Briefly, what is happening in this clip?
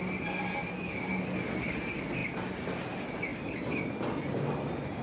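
Freight train flatcars rolling slowly past.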